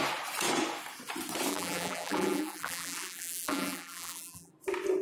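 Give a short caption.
Sheets of paper rustling and crinkling as they are handled on a clipboard.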